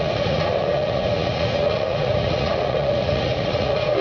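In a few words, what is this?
model train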